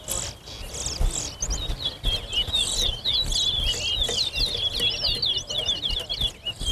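Caged towa-towa finch singing a long, fast run of chirping, warbling notes from about a second in until just before the end, over a low background rumble.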